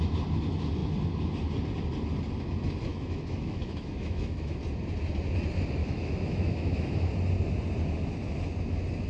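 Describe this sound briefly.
Steady rumble and rush of a passenger train running at speed, heard from on board.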